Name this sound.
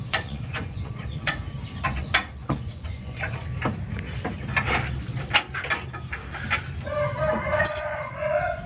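rooster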